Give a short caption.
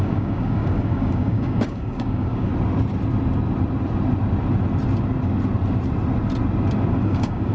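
Steady in-flight cabin drone of an Airbus A380, the rush of engines and airflow with a low hum underneath.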